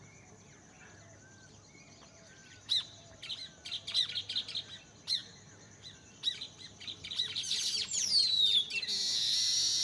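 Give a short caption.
Birds chirping.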